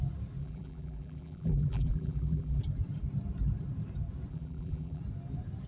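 Low, steady road and engine rumble heard from inside a moving car, with two heavy thumps close together about two seconds in and a few light clicks.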